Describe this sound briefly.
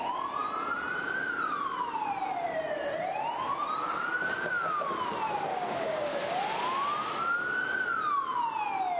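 Emergency vehicle siren in a slow wail.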